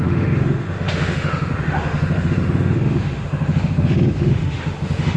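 A small engine running with a fast, even chugging pulse.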